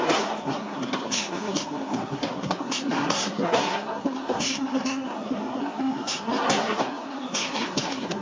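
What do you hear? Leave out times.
Heavy forging-plant machinery running.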